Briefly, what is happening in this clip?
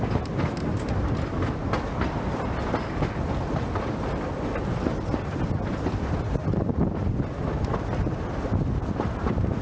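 La Trochita's narrow-gauge train running along the rails, heard from beside a wooden coach: a steady rumble from the wheels and running gear with irregular clicks and clacks over rail joints and points.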